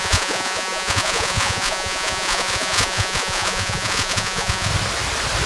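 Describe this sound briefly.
Water of a mountain stream and waterfall rushing over rocks in a steady, even rush.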